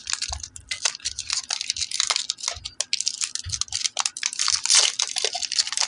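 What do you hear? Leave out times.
Foil wrapper of a Pokémon trading card booster pack being torn open by hand: a run of sharp crinkles and crackles.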